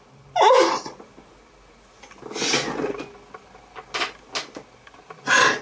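A man's stifled laughter with his hand over his mouth: a short squeaky burst of laughter about half a second in, then breathy gusts of air and a few small catches of breath, with another burst of laughter near the end.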